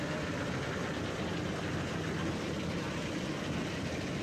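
Portable drum concrete mixers' engines running steadily, a continuous low drone.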